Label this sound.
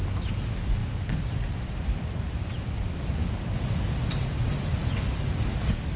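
outdoor ambience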